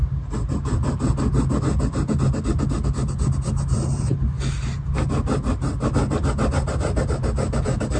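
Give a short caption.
Colored pencil shading on sketchbook paper: faint, fast back-and-forth scratching strokes.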